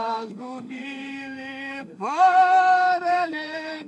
Obelių seniūnija, Lithuania - old russian man
old russian man
8 August